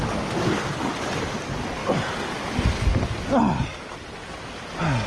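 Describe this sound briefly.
Ocean surge rushing and foaming around a sit-on-top kayak in a narrow rocky gully, with wind buffeting the microphone.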